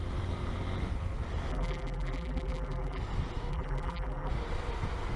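Motorcycle under way in traffic: the engine hums steadily for about the first second, then an even rushing noise of wind over the microphone takes over as the bike moves along.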